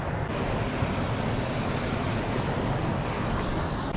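Steady rushing of a mountain stream's whitewater rapids.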